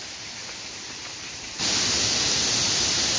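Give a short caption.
A waterfall's falling water, a steady, even rushing noise.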